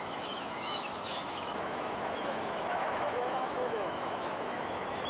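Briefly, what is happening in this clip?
A steady high-pitched insect drone runs throughout.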